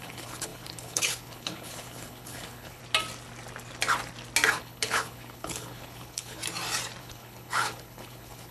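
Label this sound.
stirring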